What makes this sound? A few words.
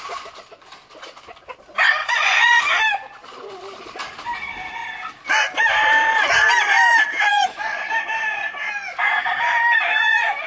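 rooster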